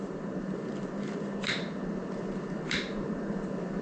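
Two sharp plastic clicks about a second apart, with a few fainter ticks, from the handlebar controls of a Bafang BBSHD e-bike kit being pressed during a bench test, over a faint steady hum.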